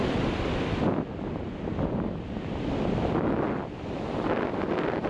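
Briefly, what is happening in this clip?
Loud wind buffeting the camera microphone during a parachute descent under an open canopy.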